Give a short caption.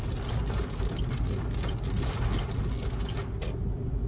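Car cabin noise while driving on a wet road: a steady low rumble of engine and tyres with a constant hum and a rushing hiss from the tyres on wet pavement.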